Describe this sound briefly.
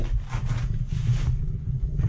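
Handling noise on a body-worn camera's microphone: an uneven low rumble with scattered rustles and soft clicks.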